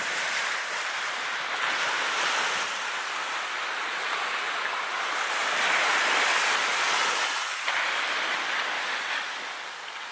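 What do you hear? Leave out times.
Small ocean waves breaking and washing up a sandy beach.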